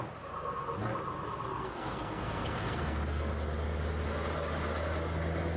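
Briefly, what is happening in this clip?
Scania 164L 580's V8 diesel with open exhaust pipes, heard from the cab, pulling through the gears. The low engine note breaks off briefly several times and comes back at a new pitch at each change.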